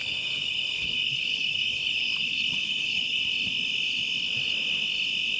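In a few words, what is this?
insects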